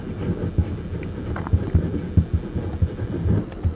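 Pen writing on paper: faint, irregular short scratching strokes as a word is written by hand.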